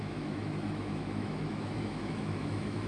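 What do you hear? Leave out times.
A De Havilland Canada Dash 8-300's two Pratt & Whitney Canada PW123 turboprops and propellers running at taxi power. The drone is steady, with a stack of low tones, and grows a little louder as the aircraft taxis closer.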